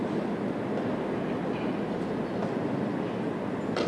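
Steady room noise of a busy tournament hall, a low even rumble without words, with a sharp click near the end.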